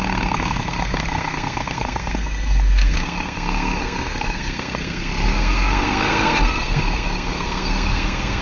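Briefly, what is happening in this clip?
Small off-road engine running under throttle, heard from a helmet-mounted camera.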